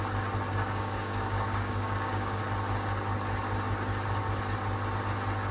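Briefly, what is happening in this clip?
Schulthess Spirit 6155 front-loading washing machine running empty early in a spin programme.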